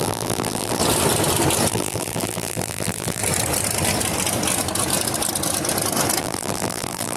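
Race engine of a 1941 Willys coupe drag car idling with a choppy, rapid beat as the car rolls slowly past.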